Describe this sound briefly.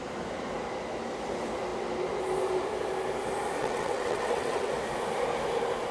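JR East E231 and E233 series electric trains coupled together, pulling out and gathering speed.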